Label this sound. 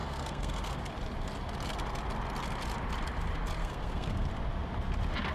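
wind noise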